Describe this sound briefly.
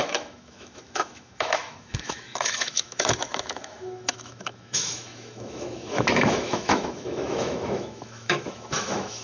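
Irregular clinks, knocks and rattles of metal hardware being handled: a regulator, its bracket and a bolt being fitted by hand in an engine bay.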